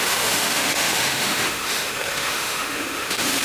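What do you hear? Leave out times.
Rustling of leaf litter on the forest floor as leaves are moved aside by hand.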